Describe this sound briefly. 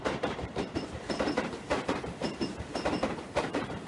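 Electric commuter trains passing close by, one of them a Seibu 30000 series, their wheels clattering rapidly over rail joints and points.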